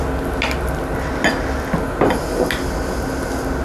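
A metal spoon scooping baked apple crisp out of a glass pie plate, making a few faint, scattered clicks of spoon against glass.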